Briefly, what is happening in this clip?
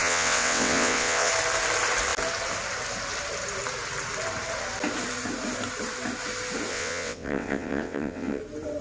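Stir-fry sizzling and bubbling in a hot non-stick wok as liquid is poured onto the vegetables, a steady hiss with the occasional scrape of a spatula.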